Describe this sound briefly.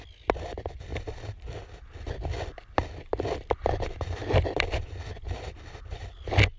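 Paddling an ITIWIT inflatable kayak: the paddle dipping and splashing.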